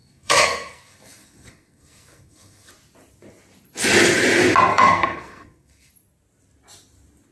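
Dishes handled on a stone countertop: a sharp knock about half a second in, then a few seconds later a plastic plate set down and slid across the counter with a clatter lasting about a second and a half.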